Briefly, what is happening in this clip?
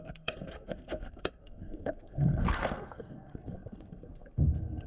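Scuba diver breathing underwater through a regulator.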